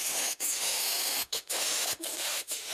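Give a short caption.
A rough rubbing, scraping noise that stops and starts abruptly many times over, with a few short low thuds in between.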